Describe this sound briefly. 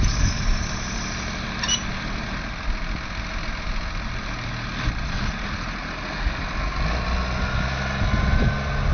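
Case IH MX135 tractor's six-cylinder diesel engine running steadily while it works a trailed bale wrapper.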